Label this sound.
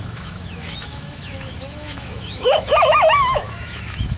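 animal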